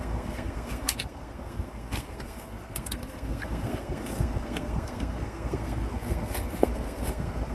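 Steady low rumble inside a car, with a few sharp clicks and scrapes as the metal crown cap of a glass Coke bottle is pried at by hand.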